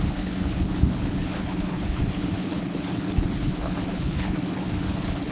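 Steady high-pitched buzz of an insect chorus over an irregular low rumble.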